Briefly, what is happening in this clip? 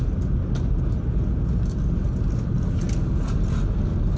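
Steady low rumble of a car ferry's engines, heard aboard while it crosses.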